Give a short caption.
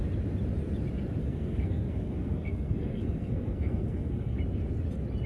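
Outdoor lagoon-shore ambience: a steady low rumble with faint, short bird chirps repeating throughout.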